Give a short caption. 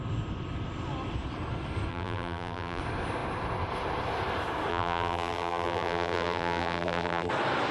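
An 80-size model jet turbine on an RC car, accelerating hard down a runway.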